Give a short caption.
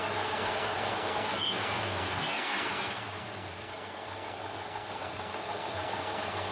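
A 600-plus horsepower crate Hemi V8 in a 1965 Dodge Coronet running steadily at idle.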